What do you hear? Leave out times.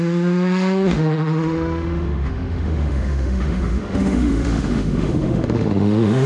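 Rally cars accelerating hard past one after another, each engine rising in pitch through a string of quick upshifts. Between passes the sound breaks off abruptly.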